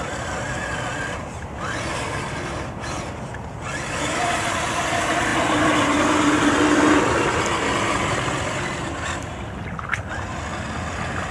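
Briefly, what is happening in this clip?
Redcat Gen 8 RC crawler's electric motor and gears whining as it drives through shallow flood water.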